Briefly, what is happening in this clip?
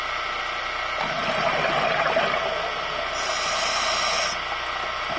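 Scuba diver breathing through a regulator underwater.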